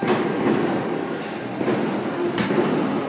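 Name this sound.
fireworks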